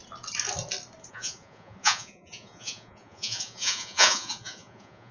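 Trading cards being handled and sorted: a run of short, crisp rustles and clicks, the two sharpest about one and a half seconds in and about four seconds in.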